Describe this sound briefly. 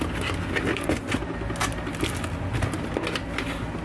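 Stiff cardboard cake boxes being folded and handled on a counter: scattered taps, creases and rustles of paperboard, over a steady low machine hum.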